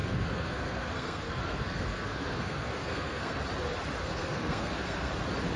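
Steady hiss of heavy rain at a railway platform, with the low rumble of a Mumbai local EMU train pulling away.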